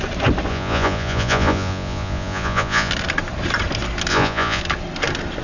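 Scattered light clicks and taps of plastic dash trim and a plastic pry tool being handled under a truck's dashboard, with a couple of sharper knocks, one about half a second in and one past the middle.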